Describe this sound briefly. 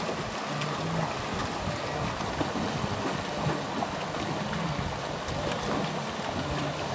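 A large herd of blue wildebeest grunting and lowing together in a continuous din, with movement through shallow muddy water.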